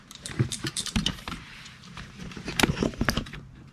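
Irregular small clicks and taps of plastic wiring clips and hand tools against a car seat's metal frame as seat-sensor wiring is pried loose.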